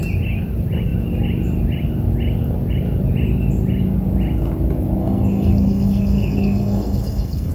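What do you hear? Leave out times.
Several small songbirds chirping and singing.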